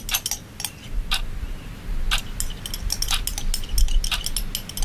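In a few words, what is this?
spoon and mug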